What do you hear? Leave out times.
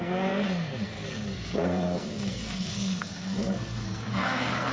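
Peugeot 206 RC rally car's four-cylinder engine revving hard.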